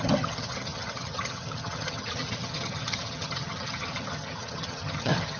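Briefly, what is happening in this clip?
A pot of vegetable soup cooking on the stove with a steady sizzling hiss. A few knocks against the metal pot come at intervals.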